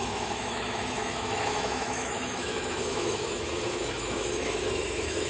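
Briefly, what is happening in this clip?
Construction-site machinery running.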